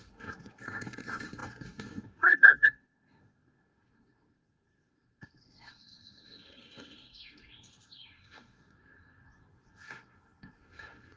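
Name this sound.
dog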